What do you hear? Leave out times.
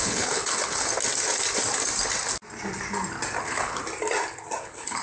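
Dogs eating from metal bowls on the floor, food and muzzles clicking and clattering against the metal with chewing.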